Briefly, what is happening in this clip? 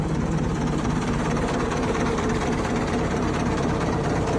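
Ford 6600 tractor's diesel engine idling steadily, with a knocking diesel beat.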